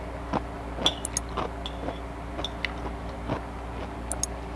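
A metal spoon clinking and scraping on a plate while someone eats. There is a cluster of sharp high clinks about a second in and two more near the end, with softer taps between them, over a steady low hum.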